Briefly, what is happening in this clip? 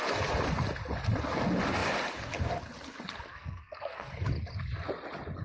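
Muddy water sloshing and splashing around an Asian elephant as it shifts its body in a mud pool.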